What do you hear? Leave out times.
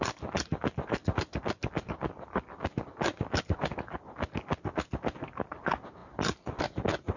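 A person biting into and chewing raw okra and other fresh vegetables.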